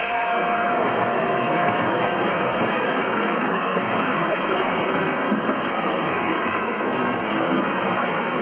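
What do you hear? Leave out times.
A historic sawmill's frame saw and its belt drives running, a steady dense mechanical clatter and rush that fills the shed.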